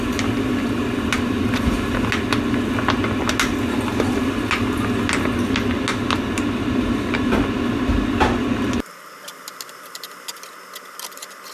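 Chicken and cream sauce sizzling in a frying pan on a gas stove: irregular sharp pops and crackles over a steady low rush. About eight and a half seconds in, the sound drops abruptly to faint crackling.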